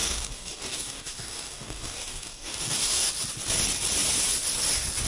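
Thin plastic produce bag rustling and crinkling right against the microphone, growing louder in the second half.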